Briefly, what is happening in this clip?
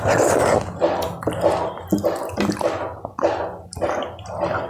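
Close-miked eating of khichuri and fried eggplant by hand: chewing and mouth sounds, with fingers working the soft rice and lentils on the plate. The sounds come and go irregularly, with short pauses between mouthfuls.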